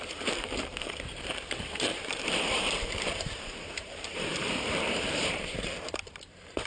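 Mountain bike riding from a dirt trail onto a patch of old snow: tyres crunching and hissing through the snow, with many small clicks and rattles from the bike. It goes quieter about six seconds in, and one sharp knock comes near the end.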